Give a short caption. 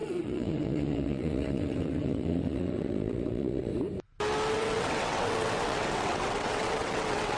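Sport motorcycle engines running at speed, recorded from moving bikes: a steady engine note that wavers with the throttle.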